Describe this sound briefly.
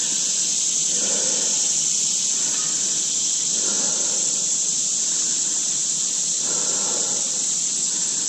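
Steady high-pitched drone of insects.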